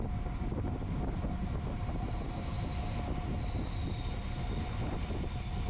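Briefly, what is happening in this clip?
Bicycle riding at speed: a steady rush of wind over the microphone with tyre and road rumble and a steady hum.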